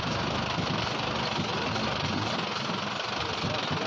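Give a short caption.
Jeep CJ's engine running at low revs as the jeep crawls over a rocky dirt track, with a broad noise of tyres on loose stones.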